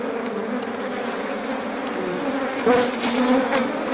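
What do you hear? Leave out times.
Honeybees (Apis mellifera) buzzing in a steady, many-toned hum around an opened, smoked hive, with a few brief knocks.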